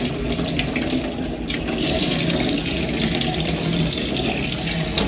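Tap water running steadily into a stainless steel sink, splashing over a rabbit carcass as it is rinsed and rubbed by hand.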